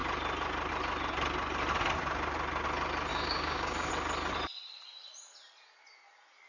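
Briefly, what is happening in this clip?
Tractor engine running steadily at idle.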